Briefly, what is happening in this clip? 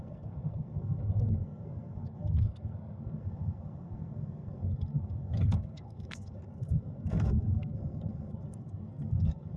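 Road and engine noise heard inside a moving car.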